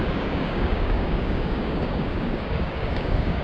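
Wind buffeting the microphone in an unsteady low rumble, over the steady wash of sea surf.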